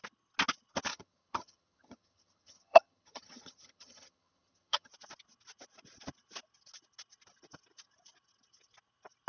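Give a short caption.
Household items being handled, moved and set down.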